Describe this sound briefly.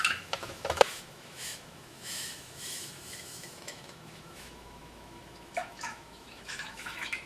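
Liquid poured from a glass measuring cup into a saucepan, with clinks of glass and a spoon against the pan.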